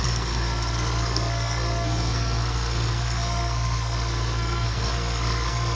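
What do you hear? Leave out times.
MTZ-892 tractor's four-cylinder diesel running steadily under load while pulling a field cultivator through the soil, held at about 1600–1700 rpm and taking the pull relatively easily.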